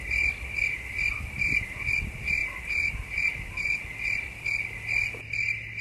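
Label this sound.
cricket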